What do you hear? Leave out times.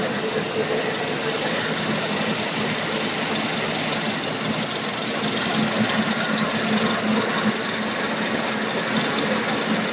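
Pet-feed microwave sterilization machine running.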